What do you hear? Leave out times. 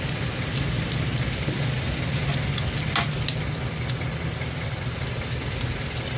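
Burger patties, bacon and an egg sizzling in grease on a flat-top griddle, over a steady low hum.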